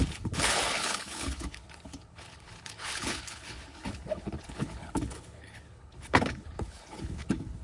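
Crumpled kraft packing paper rustling and crinkling as it is pulled out of a cardboard box, loudest in the first second or so. A few sharp knocks near the end as the box and the packaged kit are handled.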